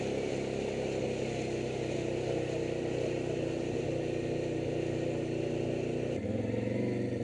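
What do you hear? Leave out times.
ATV engine running steadily while under way at a constant pace.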